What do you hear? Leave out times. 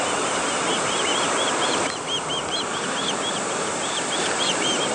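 Ospreys calling in repeated series of short, high chirping whistles over a steady rush of sea surf and wind.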